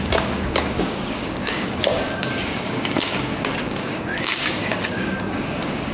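Green slime mixed with shaving foam being kneaded and stretched by hand, giving irregular sharp clicks and pops, about one or two a second.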